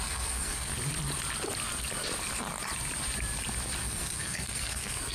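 Many cats chewing and smacking on raw chicken, a steady run of small wet clicks, over a low rumble, with a brief cat vocalization about halfway through.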